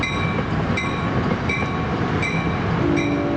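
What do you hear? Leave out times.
New Jersey Transit commuter train rolling past.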